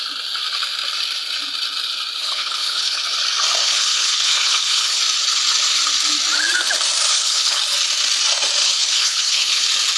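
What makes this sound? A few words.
small motor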